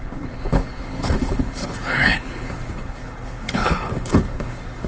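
Small knocks and rustling from items being handled and picked through in the mystery box, with one sharper knock about four seconds in.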